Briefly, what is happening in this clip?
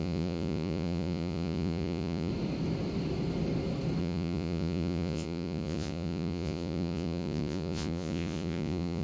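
Jet airliner's engines at takeoff thrust heard from inside the cabin, with the rumble of the wheels rolling on the runway.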